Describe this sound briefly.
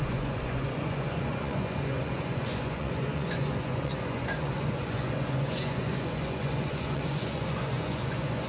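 Wagyu steak sizzling steadily on a teppanyaki griddle, over a constant low hum, with a few light clicks of the metal spatulas against the steel plate.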